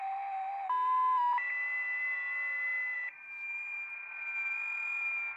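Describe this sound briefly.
Shortwave receiver audio in lower sideband while being tuned across the 40-metre amateur band: a band of static hiss broken by steady whistles of several different pitches as carriers are passed.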